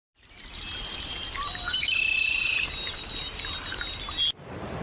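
Songbirds chirping and trilling over a soft outdoor hiss, with quick repeated downward chirps and a brief buzzy trill in the middle. About four and a half seconds in it cuts off and a rising rush of surf begins.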